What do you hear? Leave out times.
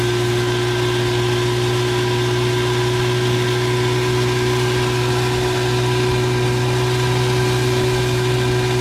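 A boat's outboard motor running at a steady cruising speed, a constant hum that holds the same pitch throughout.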